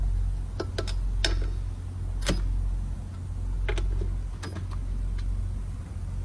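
Hand tools clicking and tapping against metal engine parts while components are screwed back on, a few separate sharp clicks over a steady low hum.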